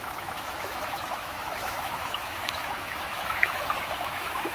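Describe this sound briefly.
Shallow stream water babbling steadily over stones and around roots.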